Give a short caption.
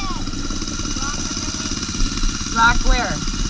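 Dirt bike engine running with a steady low rumble.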